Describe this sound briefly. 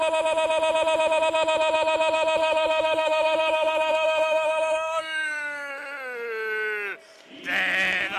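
A Spanish-language sports commentator's goal call: a quick run of repeated "gol!" shouts.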